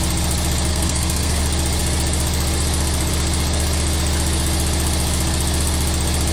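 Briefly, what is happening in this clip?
Wheel Horse 267HE ride-on mower engine starting and running steadily through its newly fitted twin mufflers.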